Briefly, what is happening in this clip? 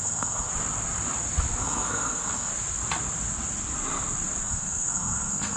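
Steady, high-pitched drone of insects singing.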